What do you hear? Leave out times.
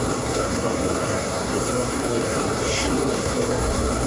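Portable induction cooktop running at full power with a steady hum and hiss, as water in a stainless steel saucepan heats just short of the boil, small bubbles forming on the pan's bottom.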